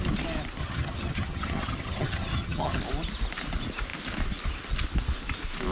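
Horse hooves on a soft, muddy dirt trail at a walk, heard close from the saddle: an irregular run of dull thuds and light clicks from the ridden horse and the horses ahead.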